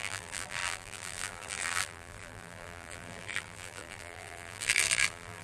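Bamboo slats being handled, making scattered short scrapes and rustles. The loudest is a half-second scrape about four and a half seconds in.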